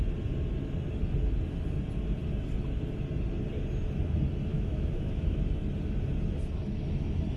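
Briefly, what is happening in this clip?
Steady low rumble of engine and airflow noise inside the cabin of an Airbus A350-900 airliner, even throughout with no distinct events.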